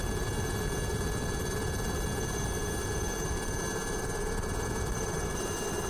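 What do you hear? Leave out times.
Military helicopters flying, a steady rotor and engine noise with a dense low rumble and several thin steady high tones over it.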